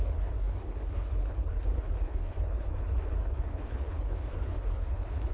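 Loud, steady low rumble with an even hiss above it, ending abruptly near the end.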